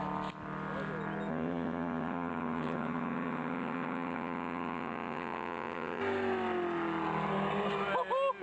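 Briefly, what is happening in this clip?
Engine of a radio-controlled model airplane in flight, running steadily. Its pitch rises and falls several times as the plane passes and turns.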